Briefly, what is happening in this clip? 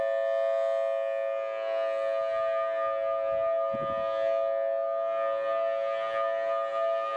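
Federal Signal Thunderbolt 1003 outdoor warning siren sounding a steady alert signal: a loud, unwavering chord of several tones held throughout, its rotating horn turning during the test.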